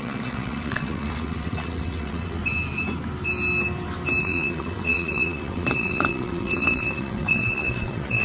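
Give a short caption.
Takeuchi TL12V2 compact track loader's diesel engine running while the machine moves.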